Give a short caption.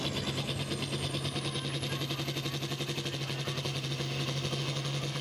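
Turbocharged International Harvester diesel tractor running flat out while pulling a weight-transfer sled, with a high turbo whistle over the engine.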